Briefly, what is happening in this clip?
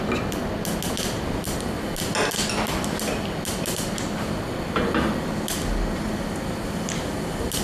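Mustard seeds beginning to splutter in hot oil in a small steel pan: irregular, scattered sharp pops. A spoon stirs and clinks against the pan now and then.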